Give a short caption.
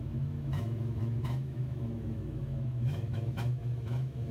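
1996 Ford Bronco's 5.8-litre (351 Windsor) V8 running steadily through a 3-inch cat-back exhaust with a single high-flow catalytic converter and a Flowmaster 44 Series muffler, heard at the 4-inch tailpipe tip.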